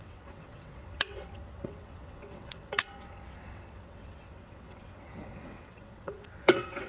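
Stainless steel mixing bowl and spatula clinking as sauce is scraped out of the bowl: three sharp metallic clinks with a brief ring, about half a second in, two and a half seconds in and near the end, between softer scraping, over a faint low hum.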